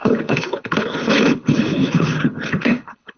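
Cardboard DVD box-set packaging being handled: paperboard cases and a book sliding and rustling, with a sharp tap about two and a half seconds in.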